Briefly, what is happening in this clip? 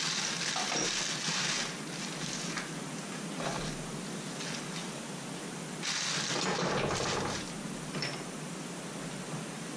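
Intermittent handling sounds of hand tools and small metal hardware: scattered clinks and clatters as tools are picked through.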